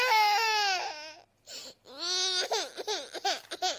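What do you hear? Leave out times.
High-pitched crying: a run of drawn-out wailing cries, rising and falling in pitch, broken by short pauses.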